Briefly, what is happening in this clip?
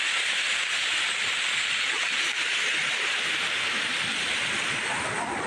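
Sea surf breaking and washing over a pebble beach: a loud, steady rush.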